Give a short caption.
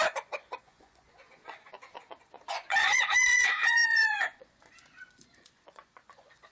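Gamecock roosters crowing again and again.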